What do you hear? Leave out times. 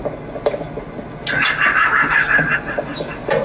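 A man stifling a laugh.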